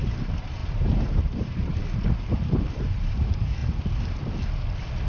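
Wind buffeting the microphone of a camera on a moving bicycle: a low, uneven rumble that rises and falls without let-up.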